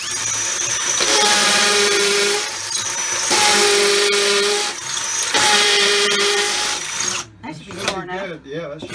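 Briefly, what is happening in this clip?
Cordless hammer drill boring into the wall, run in long bursts with a steady whine over a grinding noise.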